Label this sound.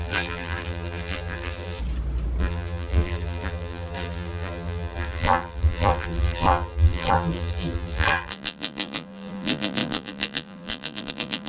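knife chopping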